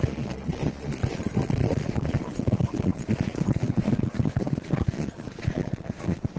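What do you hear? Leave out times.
Footsteps crunching in packed snow: a person and several dogs walking together, many quick, uneven steps.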